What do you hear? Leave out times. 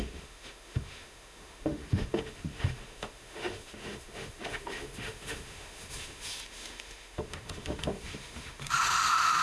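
Shelf panels being handled and fitted, with scattered knocks and rubs.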